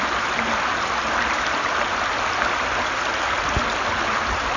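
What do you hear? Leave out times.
Shallow creek running over rocks and stones.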